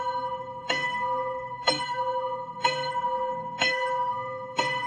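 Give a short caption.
Single cemetery bell, cast in 2000 by the Ecat foundry of Mondovì and tuned to a slightly sharp B4, tolled while hanging still.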